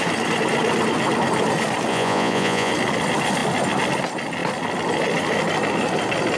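Cambodian bamboo train (norry) running along the rails: its small engine and steel wheels keep up a steady, loud rattle and clatter, with a few sharper knocks.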